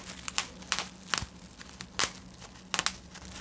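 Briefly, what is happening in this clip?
Bubble wrap being popped by hand: sharp, irregular pops, some in quick runs, over the crinkling of the plastic sheet.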